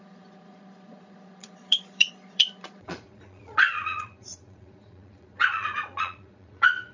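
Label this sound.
dog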